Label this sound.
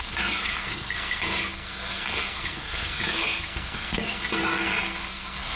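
wok stir-fry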